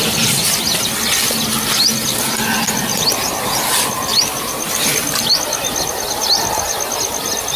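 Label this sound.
bird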